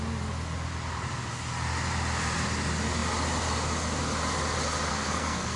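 Heavy tanker truck with a tank trailer driving past on a wet road: a low engine rumble with tyre noise that swells about two seconds in and stays steady.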